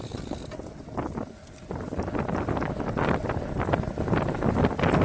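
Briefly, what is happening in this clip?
Wind noise on a bike-mounted camera's microphone, with tyre noise from a road bike riding in a bunch.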